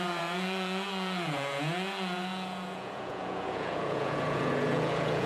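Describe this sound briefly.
Chainsaw cutting through a tree trunk.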